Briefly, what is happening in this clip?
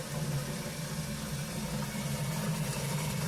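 Concealed Geberit cistern refilling through a newly fitted fill valve: water running in with a steady hiss and a low hum, growing gradually louder.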